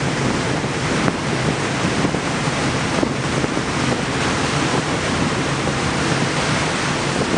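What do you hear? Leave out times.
Steady rushing noise of wind on the microphone and sea water, unchanging throughout.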